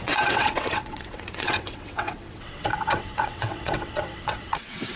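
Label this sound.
frying pan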